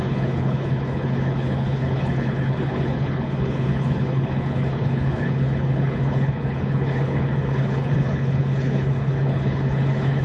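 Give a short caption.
TGV high-speed train running at speed, heard from inside the carriage.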